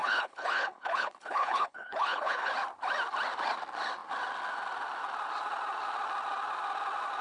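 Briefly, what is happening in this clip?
WLtoys 10428 RC truck's electric motor and gears whining, the pitch rising and falling with the throttle.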